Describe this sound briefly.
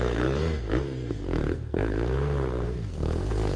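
Motorcycle engines revving, their pitch climbing and falling again and again.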